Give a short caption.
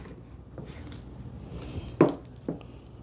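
Hongdui KM-17 router plane cutting wood, its blade scraping across the surface.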